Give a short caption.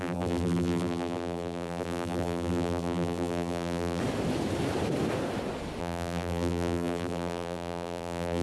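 Loud ocean waves breaking and washing ashore.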